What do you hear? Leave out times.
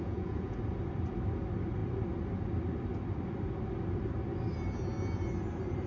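Steady low roar inside the cabin of an Airbus A321neo climbing after takeoff: its Pratt & Whitney geared turbofan engines at climb power and the rush of air past the fuselage, heard from a window seat beside the wing.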